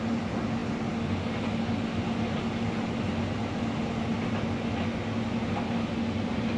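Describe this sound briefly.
Steady hum of laundry machines running: an even rumble with a constant low tone, unchanging throughout.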